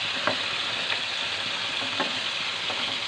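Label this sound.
cooking pot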